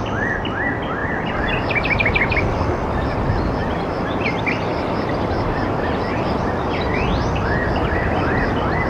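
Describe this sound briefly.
Birds chirping and trilling in many short, quick calls over a steady rushing background noise.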